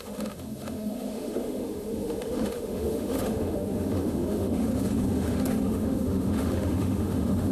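Car engine and road noise heard from inside the cabin, a low rumble that grows steadily louder as the car picks up speed.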